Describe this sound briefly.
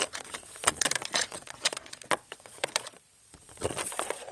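Close-up handling noise: irregular clicks, knocks and crinkling rustles as the recording device is set down and moved about.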